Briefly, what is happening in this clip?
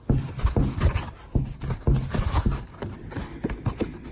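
Metal crochet hook working yarn into single crochet stitches: soft, irregular taps and rustles from the hook and the hands handling the crocheted piece.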